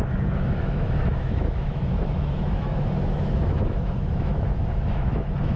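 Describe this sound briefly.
Motorbike engine running steadily while riding, with wind buffeting the microphone.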